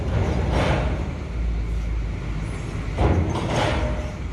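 Low, steady rumble of heavy diesel engines, with two short rushing bursts of noise: one about a second in and another about three seconds in.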